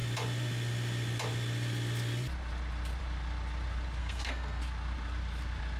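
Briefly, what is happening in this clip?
Telehandler engine running steadily as it lifts a large framed wall.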